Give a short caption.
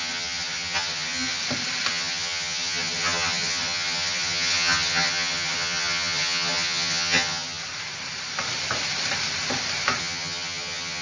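Chopped cabbage sizzling as it is stir-fried in hot oil with garlic and ginger in a wok, a steady hiss, with a wooden spatula scraping and knocking against the pan now and then.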